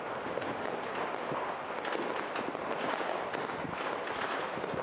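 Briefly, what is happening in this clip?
Fireworks and firecrackers going off all across a city at once: a dense, unbroken crackling of countless pops and bangs.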